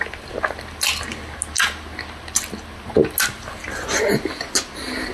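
A person chewing a mouthful of soft, sticky cinnamon roll with the mouth open: wet lip smacks and sharp clicks at irregular intervals, about one or two a second.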